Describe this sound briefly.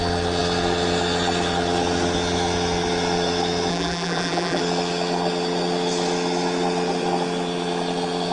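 Motorboat engine running steadily at one unchanging pitch, slowly growing fainter as it moves away.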